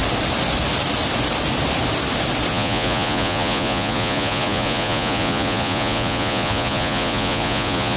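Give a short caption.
Waterfall and rocky stream rapids: a steady, unbroken rush of water pouring over boulders.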